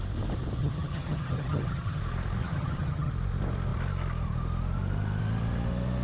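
Kawasaki ZRX1100 inline-four motorcycle engine running at low revs while rolling slowly through a turn, the revs starting to rise near the end as it pulls away.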